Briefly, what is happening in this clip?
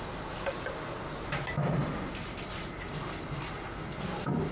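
Metal serving utensils knocking and scraping against stainless-steel buffet bowls and ceramic dishes.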